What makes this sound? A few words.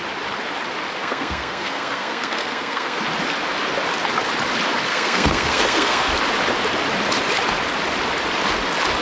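river rapids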